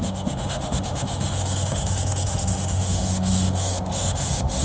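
Wet sandpaper rubbed by hand back and forth over a plastic headlight lens with medium-light pressure, in a quick run of short scrubbing strokes. A steady low hum sits underneath.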